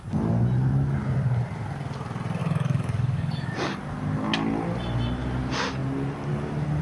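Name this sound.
motorcycle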